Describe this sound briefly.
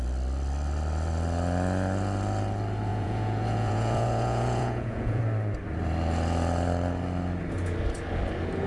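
Ford Focus ST's turbocharged 2.0-litre EcoBoost four-cylinder heard from inside the cabin, accelerating hard with revs rising through the gears. At each shift or lift-off the revs drop suddenly, with sharp exhaust crackles and pops from a stage 3 tune set up for progressive crackles and a resonator-deleted exhaust.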